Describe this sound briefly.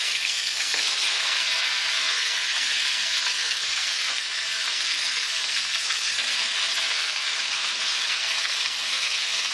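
Pieces of meat sizzling steadily in hot oil in a frying pan as more pieces are spooned in.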